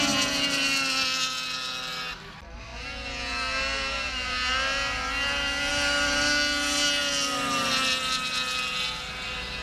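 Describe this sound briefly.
Snowmobile engines at wide-open throttle on drag-race runs.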